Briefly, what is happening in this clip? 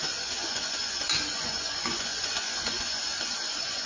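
Çubuk pişi dough sticks deep-frying in hot oil, a steady sizzle, with scattered clicks of metal tongs against the pot and the pieces as they are turned.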